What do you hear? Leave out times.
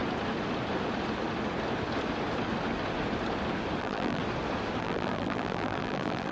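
Heavy rain pouring steadily: a dense, even noise with no breaks or single impacts.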